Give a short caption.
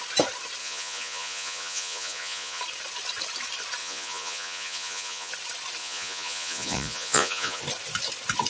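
A plastic spatula stirring and knocking irregularly against a stainless steel pot, over vegetables sizzling in hot oil.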